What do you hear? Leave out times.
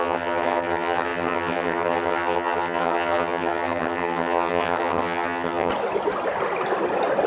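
Shallow gravel-bed creek water running steadily.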